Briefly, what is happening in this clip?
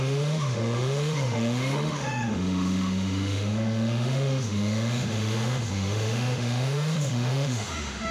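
Turbocharged Chevrolet Chevette engine revving hard, its pitch swinging up and down over and over as the car is held in a drift on wet tarmac.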